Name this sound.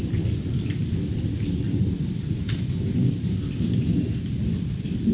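thunder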